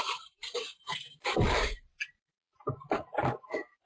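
Hands handling an emptied cardboard trading-card box and papers on a table. There is a dull knock about one and a half seconds in, then a quick run of taps and rustles near the end.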